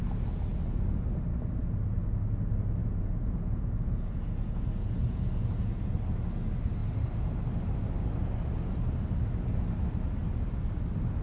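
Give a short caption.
Car driving through city streets, heard from a camera mounted on its roof: a steady low rumble of road noise and wind.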